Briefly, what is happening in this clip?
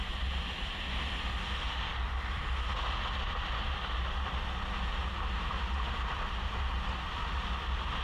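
Airflow over the camera microphone on a paraglider in flight: a steady wind rush with low buffeting rumble and a hiss that swells and dips.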